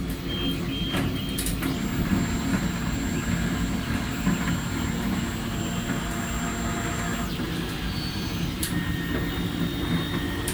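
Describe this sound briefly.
DeltaMaker delta 3D printer running mid-print: a steady low hum.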